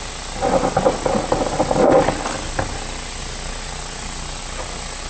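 Ballpoint pen scratching on paper in short writing strokes, a quick run of faint ticks during the first half, the loudest just after one and a half seconds in, then near silence.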